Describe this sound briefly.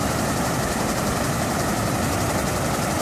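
Water falling in a continuous sheet over a long wall into a pool, a steady rushing.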